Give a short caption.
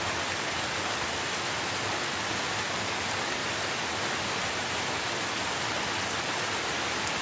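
Steady rain falling, an even hiss with a fine patter of drops that holds constant throughout.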